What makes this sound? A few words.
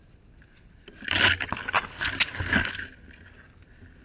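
dirt bike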